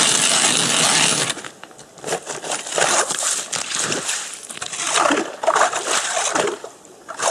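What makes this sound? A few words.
ice fishing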